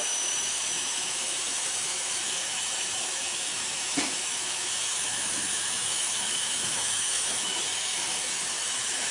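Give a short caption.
Corded electric hair clippers running steadily, buzzing as they cut hair close over a comb and up the back of the head. A few short clicks come through.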